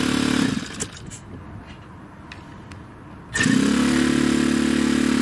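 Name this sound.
electric starter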